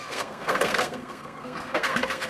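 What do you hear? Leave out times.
Tomra T-Series reverse vending machine taking in plastic bottles and crushing them.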